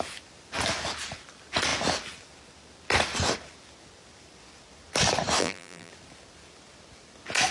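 Black Labrador sniffing at a person's face, about six short noisy snuffles spaced irregularly a second or two apart.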